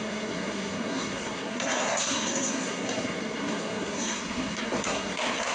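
Brief rustles of hands handling and pulling apart frayed ribbon, one about one and a half seconds in and a few shorter ones near the end, over a steady low hum.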